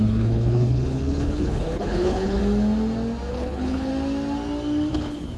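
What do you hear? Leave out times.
Tuned Audi RS3's turbocharged 2.5-litre inline-five at full throttle on a chassis dyno in fourth gear, revs climbing steadily from about 2,000 toward 6,500 rpm with a rising engine note.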